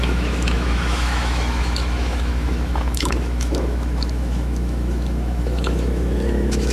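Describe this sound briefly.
Close-miked crunching and chewing as crisp chips and a burger are bitten and eaten.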